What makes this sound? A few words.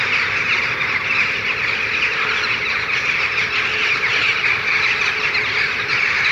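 bird flock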